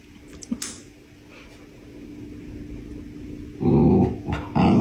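A pomsky growling: two short, low growls, the first about four seconds in and the second about a second later.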